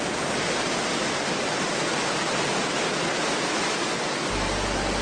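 Steady rushing noise of churning wake water and air at the stern of a moving riverboat. A low steady hum joins about four and a half seconds in.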